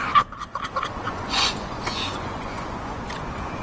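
Two people eating with their hands: a few small clicks and two brief breathy bursts in the first couple of seconds, over a steady background hiss.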